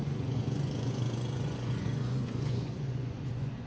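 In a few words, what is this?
vehicle engine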